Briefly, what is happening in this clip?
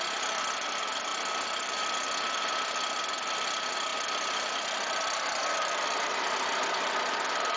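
Stihl BR420 Magnum backpack leaf blower's 57cc two-stroke engine running steadily at constant speed, a minute after a successful cold start on choke, with a steady high whine over the engine note.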